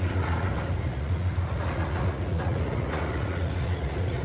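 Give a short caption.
Double-stack container well cars rolling past: a steady, loud rumble of steel wheels on the rails, with a few faint clicks from the wheels.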